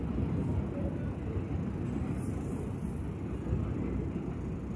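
R160 subway train running along a steel elevated structure as it pulls away: a steady low rumble.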